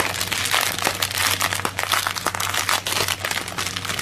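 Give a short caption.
Clear plastic bag crinkling as hands open and handle it, with the small packets of diamond-painting drills inside rustling and clicking against each other. A steady low hum runs underneath.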